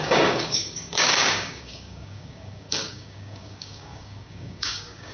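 Handling of a paper card on a cutting mat: two brief rustling swishes, then two sharp clicks about two seconds apart from small craft scissors trimming the sewing thread.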